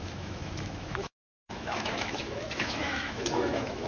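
Outdoor street ambience with faint voices, broken by a moment of dead silence at an edit about a second in; after it, a low cooing bird call is heard near the end.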